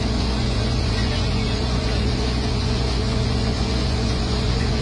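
Combine harvester's engine and threshing machinery running steadily at working speed while it unloads wheat grain through its auger: a constant, loud mechanical drone with a steady hum.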